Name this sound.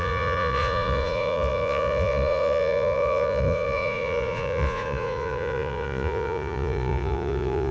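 siren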